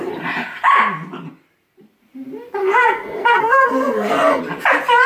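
Irish wolfhound puppy and Lagotto Romagnolo at rough play, giving a string of short, high, whiny yips and grumbles that bend in pitch, with a pause of about a second near one and a half seconds in.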